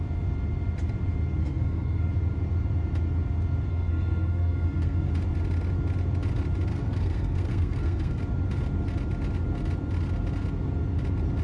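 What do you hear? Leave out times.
Cabin noise of a Boeing 787-9 airliner: a steady, loud low rumble with a faint whine.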